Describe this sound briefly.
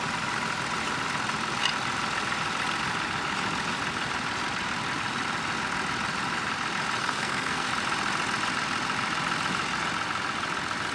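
Vintage Fordson tractor's engine running steadily under load as it pulls a plough.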